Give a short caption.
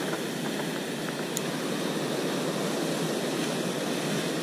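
Sea surf breaking and washing over rocks below, a steady rush of white water.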